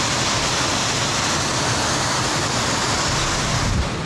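Waterfall: a steady, really loud rush of falling water. About four seconds in, a low thump comes just before the sound drops suddenly to a quieter, duller rush.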